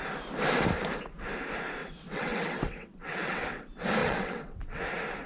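A person breathing in and out close to the microphone, each breath a short soft hiss, roughly one a second.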